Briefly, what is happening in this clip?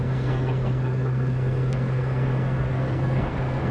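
Mercury four-stroke outboard motor running steadily at speed, with the boat's hull slapping through water and wind rushing past.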